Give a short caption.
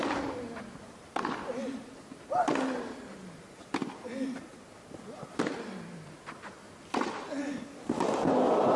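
Tennis rally on a grass court.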